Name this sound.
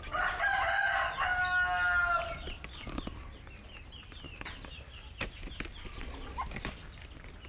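rooster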